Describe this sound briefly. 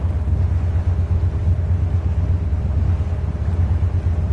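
Wind buffeting the microphone: a fluttering low rumble, with a faint steady hum underneath.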